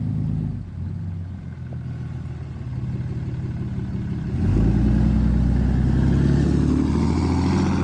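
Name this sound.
pickup truck engine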